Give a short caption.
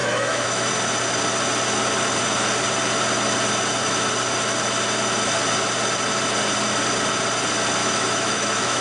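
Series 90 Monarch 40 hp engine lathe starting up.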